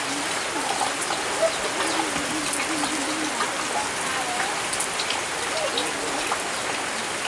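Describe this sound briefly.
Steady rain falling, a continuous patter of drops, with faint, indistinct calls rising and falling over it now and then.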